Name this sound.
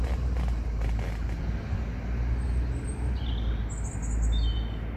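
outdoor ambience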